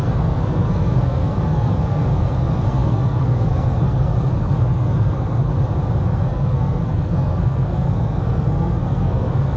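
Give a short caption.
Steady in-cabin noise of a Mercedes-Benz GLA 200 cruising at about 180–200 km/h: a deep, even rumble of road and wind noise with a faint engine hum underneath.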